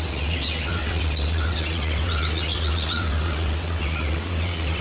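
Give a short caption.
Outdoor ambience: small birds chirping in short, scattered calls, over a steady low rumble.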